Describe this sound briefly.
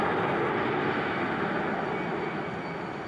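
Boeing 737-800's CFM56-7B turbofan engines at takeoff thrust as the jet rolls past and lifts off.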